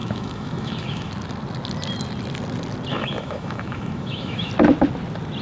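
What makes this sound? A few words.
outdoor ambience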